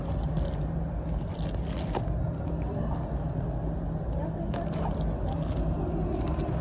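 Café room tone: a steady low hum under faint background chatter, with two short sharp clicks, the louder about two seconds in.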